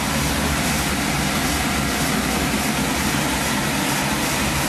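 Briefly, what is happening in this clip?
Oil burner on a cast-iron boiler running.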